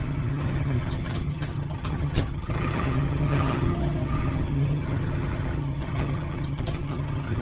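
Tractor diesel engine running steadily, heard from inside the cab, with a few short clicks and knocks.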